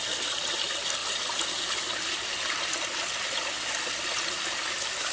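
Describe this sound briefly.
Irrigation ditch water flowing into a flooded rice paddy, a steady rushing and bubbling of water.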